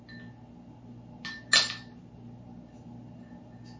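A toddler's red plastic spoon knocking against a bowl: a couple of soft taps, then a sharper clink with a brief ring just under two seconds in, and a faint tap near the end.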